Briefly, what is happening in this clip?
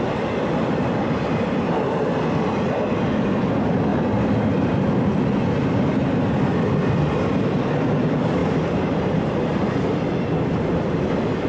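Freight train of intermodal trailer cars rolling steadily past, a loud continuous rumble and clatter of steel wheels on the rails.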